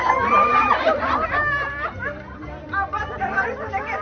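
Several people chattering over one another, voices overlapping with no single clear speaker.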